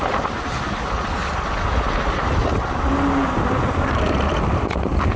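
Wind buffeting the microphone: a loud, steady low rumble with a hiss over it, growing a little stronger about halfway through.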